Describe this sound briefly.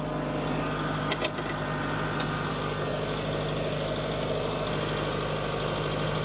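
Kubota compact tractor's diesel engine idling steadily while its three-point hitch arms are pinned to a ballast box, with a few sharp metallic clanks from the hitch pins.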